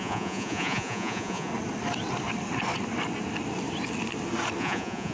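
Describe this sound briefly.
A JCB 3DX backhoe loader's diesel engine runs under load while the bucket tears out bamboo clumps. Over the engine come repeated sharp cracks and knocks of bamboo stems and roots breaking and the bucket scraping through them.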